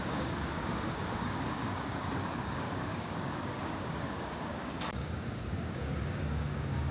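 Road traffic on a city street: a steady rumble of passing vehicles, with a sharp click about four and a half seconds in and a low engine hum near the end.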